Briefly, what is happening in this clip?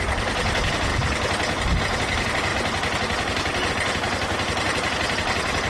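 Auto-rickshaw (tuk-tuk) engine running with a fast, even chugging.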